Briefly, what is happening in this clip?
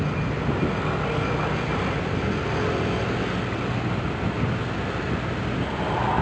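Steady low rumble and wash of a large bulk carrier passing close by, with a faint low hum under it.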